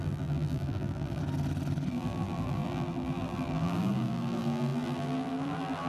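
A tuned Chevy pickup and a Camaro SS idling on the drag strip's start line, then launching about three and a half seconds in, with the engine pitch rising as they accelerate away.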